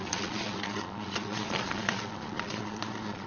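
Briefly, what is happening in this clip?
Stiff cardstock being bent and handled, crackling and rustling with many short sharp clicks over a faint steady hum.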